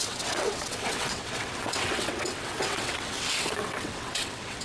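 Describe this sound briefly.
Disposable diapers rustling and crinkling as a small child pulls them from a drawer and handles them, with scattered light taps and clicks.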